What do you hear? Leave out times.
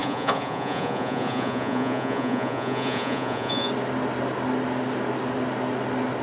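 Traction service elevator car travelling up: a steady hum made of several low droning tones.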